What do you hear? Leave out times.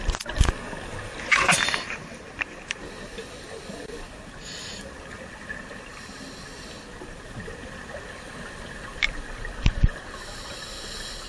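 Scuba regulator breathing heard underwater.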